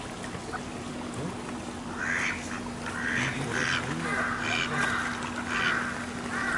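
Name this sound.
waterfowl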